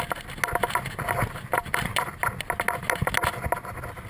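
Mountain bike rattling over bumpy grass: an irregular run of sharp clicks and clacks from the bike and its fittings, over a low rumble of tyres on turf.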